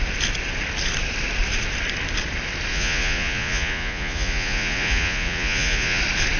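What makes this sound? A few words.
waves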